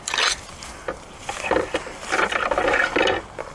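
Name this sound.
footsteps in leaves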